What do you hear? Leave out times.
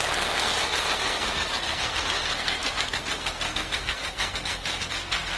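Marbles rattling hard inside plastic bottles as several people shake them at once.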